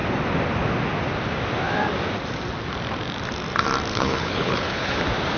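Ocean surf washing onto a beach, with wind buffeting the microphone. A single short knock about three and a half seconds in.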